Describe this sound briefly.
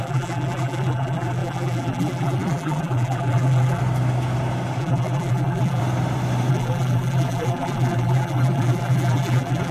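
New Holland combine harvester's engine and threshing machinery running steadily while harvesting rice.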